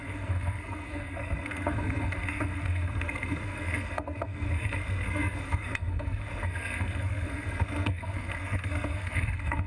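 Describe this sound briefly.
Wind rumbling on the microphone over rushing water and spray along the hull of a sailboat heeled over and sailing fast in rough water, with frequent short, sharp hits.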